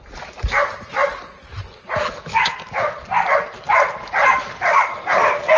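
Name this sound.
dog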